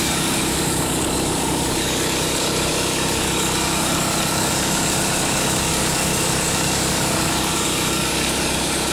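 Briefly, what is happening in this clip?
A small single-cylinder 3 HP Briggs & Stratton gasoline engine runs at raised throttle, belt-driving a two-stage reciprocating Quincy 325 air compressor.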